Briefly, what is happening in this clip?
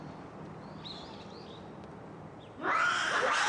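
A troop of Japanese macaques calling: scattered short high calls.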